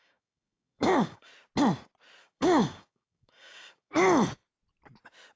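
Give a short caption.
A man coughing.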